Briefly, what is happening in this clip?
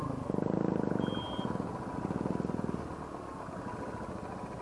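Motorcycle engine running under way.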